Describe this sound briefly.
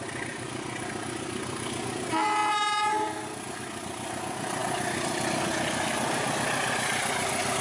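Passenger train hauled by a diesel-electric locomotive running through.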